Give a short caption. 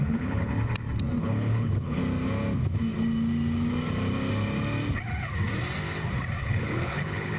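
600 hp Chevrolet LS7 V8 in a Nissan S13 drift car revving hard through a drift run, its pitch swinging up and down again and again as the rear tyres slide.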